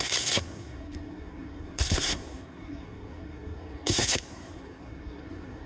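Stick welding arc on a thin-walled round steel pipe, struck in three short bursts about two seconds apart, each lasting under half a second. Between bursts the rod rests on the glowing puddle so the thin wall can cool, laying the weld down stitch by stitch.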